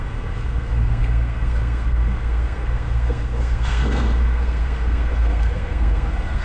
Mafamude, Portugal - Soundwalk, RTP
Soundwalk in RTP, Porto.
Zoom H4n and Zoom H2
Carlo Patrão & Miguel Picciochi